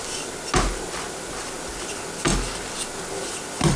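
Wooden rolling pin being rolled back and forth over layered puff pastry on a stone worktop, with three short knocks about a second and a half apart, one at each stroke, and near silence between them.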